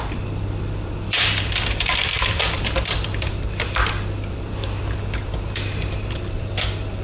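Silicone spatula scraping thick cake batter out of a glass mixing bowl into a parchment-lined glass baking dish. There is a sharp knock about a second in, then a run of soft scrapes and clicks, and a few single taps later.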